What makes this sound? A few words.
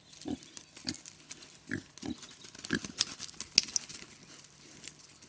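pig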